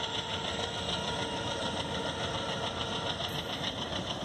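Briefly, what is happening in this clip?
Indian Railways express train accelerating past.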